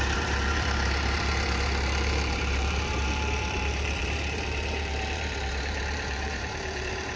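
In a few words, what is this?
bulldozer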